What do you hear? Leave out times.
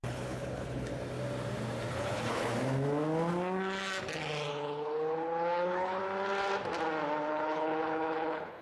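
A Ferrari 599's V12 accelerating away: the revs climb, drop at a gear change, climb again and fade as the car pulls off.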